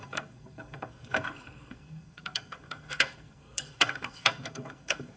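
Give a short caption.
Irregular small clicks and taps of plastic on plastic as a replacement spool pin is worked back through its hole in the plastic housing of a Brother SE400 embroidery machine, some in quick clusters.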